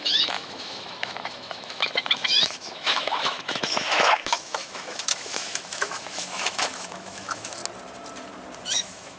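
Cockatiels chirping in short gliding calls, with bursts of scratchy rustling and several sharp clicks in the middle.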